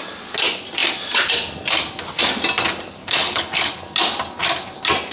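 A brass insert being press-fitted into a hole in a steel clamping bar by a pusher in the milling machine spindle: a run of quiet, sharp clicks, roughly three a second at an uneven pace.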